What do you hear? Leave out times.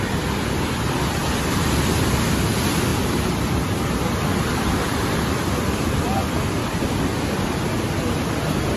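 Steady rushing of the Niagara River's class 6 whitewater rapids: an even, continuous roar of churning water that holds its level throughout.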